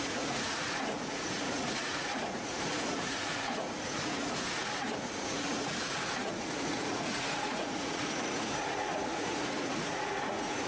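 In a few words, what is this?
packing machine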